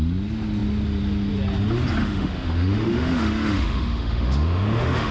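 Side-by-side UTV engine revving up and down in several bursts as the machine climbs a rock ledge under load.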